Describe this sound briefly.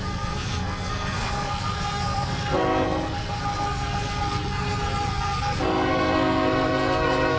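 Union Pacific freight locomotive's multi-chime air horn sounding a long blast, a short one and another long one, the tail of a grade-crossing signal. Under it runs the steady rumble of the diesel engine and rolling freight cars.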